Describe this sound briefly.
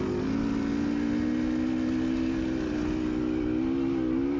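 Dirt bike engine running under throttle on a trail ride. Its drone drops and climbs back several times as the rider eases off and gets back on the gas.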